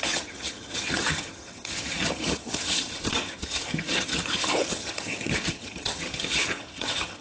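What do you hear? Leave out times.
Black disposable gloves being pulled on and worked down over the fingers: a continual rubbery crinkling and rustling with many sharp crackles.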